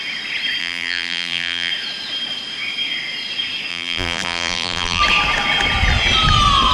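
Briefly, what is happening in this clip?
Birds chirping and calling.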